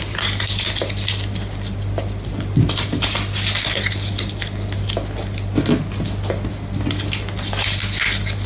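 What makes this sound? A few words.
paper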